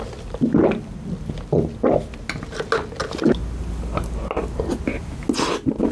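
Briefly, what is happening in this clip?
Close-miked eating sounds: chewing and swallowing soft cream cake with wet smacks and clicks, and a sip of an iced drink through a straw.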